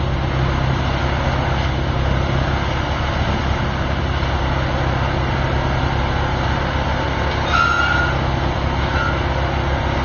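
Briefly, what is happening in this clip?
Plasser & Theurer Unimat 4S track tamping machine running, its diesel engine a steady drone.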